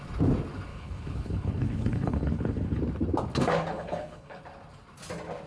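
Bowling ball landing on the lane with a heavy thud about half a second in, then rolling with a low rumble. It strikes a single pin with a sharp clatter about three and a half seconds in, and the ringing dies away, with a smaller clatter near the end.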